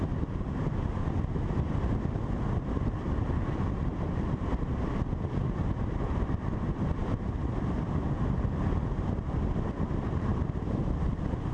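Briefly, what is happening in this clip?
Steady rush of road and wind noise from a car driving at speed, heard from a camera mounted on the outside of the vehicle, with a heavy low rumble and no distinct engine note.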